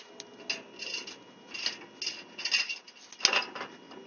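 Small steel bolts, washers and nuts clinking faintly as they are handled and fitted to a sheet-steel dethatcher frame: scattered light ticks and clicks, with a sharper click about three seconds in.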